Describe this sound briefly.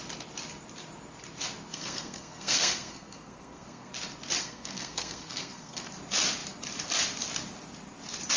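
A thin plastic carrier bag crinkling and rustling in irregular bursts as a cat pushes its head into it and paws at it.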